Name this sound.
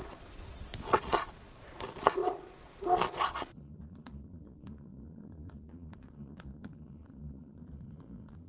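frying food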